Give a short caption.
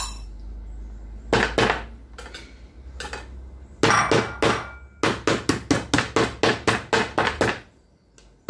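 Metal meat tenderizer mallet pounding slices of raw beef on a cutting board to tenderize the meat: groups of sharp knocks.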